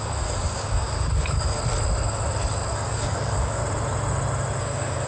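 Crickets trilling steadily at a high pitch, over a steady low rumble.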